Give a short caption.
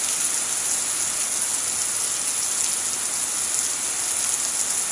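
Heavy rain falling on broad banana leaves and dense foliage.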